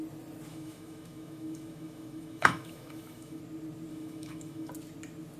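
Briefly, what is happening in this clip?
A metal ladle scooping soup from an enamel pot into a bowl: faint sloshing and dripping.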